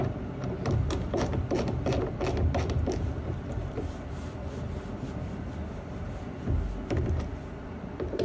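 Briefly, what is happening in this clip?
Small hand ratchet with a T25 Torx bit clicking in quick runs as screws are backed out of a plastic engine airbox cover.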